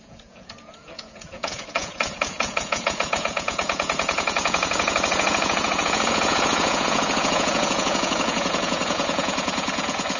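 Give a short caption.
Single-cylinder 8 hp diesel engine of a water pump set running with a rapid, even knock of firing strokes.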